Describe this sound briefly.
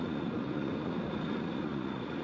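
Engines of an experimental vertical-takeoff flying platform running steadily: a loud, even rush with a steady high whine over it.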